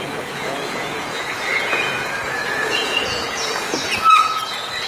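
Small birds chirping and calling in the trees over a steady outdoor background hiss, with one loud, short, sharp call about four seconds in.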